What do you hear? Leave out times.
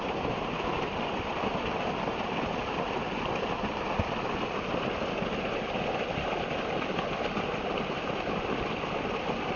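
Water gushing steadily from a borewell's outlet pipe and splashing onto the ground.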